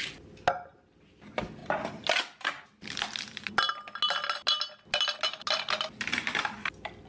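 A brief grinding hiss from a pepper grinder, then a sharp click. From about one and a half seconds in, ice cubes are cracked out of a plastic ice cube tray and dropped into a glass: a quick run of cracks and clinks with ringing glass tones, stopping near the end.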